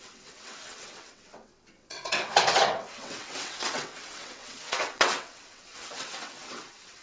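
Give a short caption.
Plastic wrapping crinkling and rustling as it is pulled and torn off a bicycle wheel, with scattered clicks and light knocks of the wheel and packing.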